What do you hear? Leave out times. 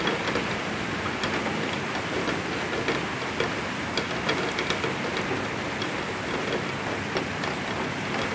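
Heavy downpour: a steady hiss of rain with many sharp raindrop ticks scattered through it.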